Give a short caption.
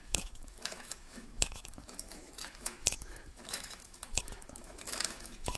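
Bench-mounted sheet-metal shrinker worked by its lever on a pie-cut sheet-metal strip: a string of irregular clicks and crunches as the jaws grip and draw the metal together to tighten the bend.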